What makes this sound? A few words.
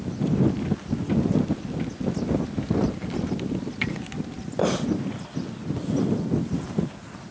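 extension cable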